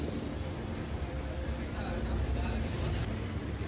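Street ambience: a steady low rumble of road traffic with indistinct voices of people nearby.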